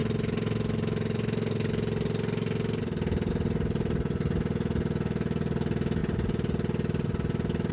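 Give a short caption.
Small fishing boat's engine running steadily.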